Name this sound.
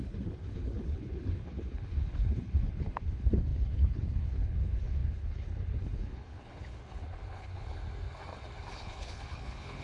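car engine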